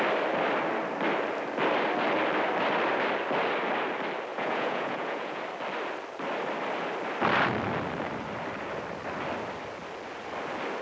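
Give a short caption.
Battle noise: a continuous din of explosions and gunfire.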